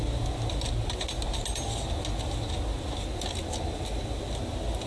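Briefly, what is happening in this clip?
Scattered sharp clicks and light knocks as a Dell Inspiron 15R-5521 motherboard is pressed and shifted against its plastic bottom case, the board not yet seating, over a steady low hum.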